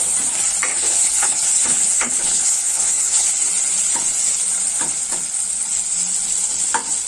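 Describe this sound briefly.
Sliced onions sizzling in hot oil in a non-stick kadai, with a steady frying hiss. A steel ladle stirs them, scraping and tapping the pan now and then.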